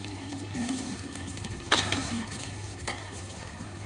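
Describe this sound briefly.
Automatic bottle labeling machine running, with a steady low hum.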